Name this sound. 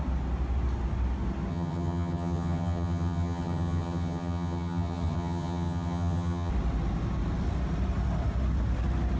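truck engine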